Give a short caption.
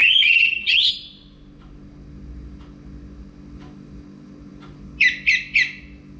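Caged orange-headed thrush singing.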